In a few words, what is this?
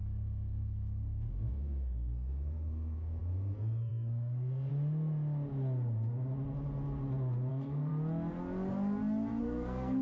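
car engine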